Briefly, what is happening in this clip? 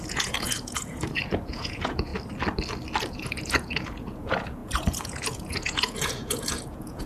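Close-miked biting and chewing of a thick kielbasa sausage: a steady stream of small wet mouth clicks and squishes.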